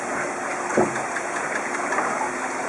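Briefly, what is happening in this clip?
Steady rush of running water.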